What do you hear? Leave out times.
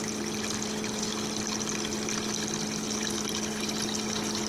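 Steady low electric hum with water trickling: the small pump and hoses circulating cooling water through a distillation condenser.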